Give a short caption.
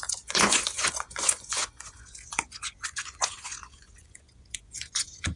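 Glossy slime being squeezed and stretched by hand, giving a rapid run of clicks and squelches.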